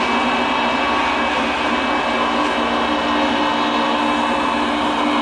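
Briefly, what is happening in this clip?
Electric fish grinder making chum, running steadily and loudly as it grinds fish.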